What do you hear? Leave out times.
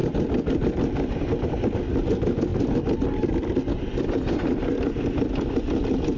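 Wiegand summer bobsled rolling fast down its metal trough.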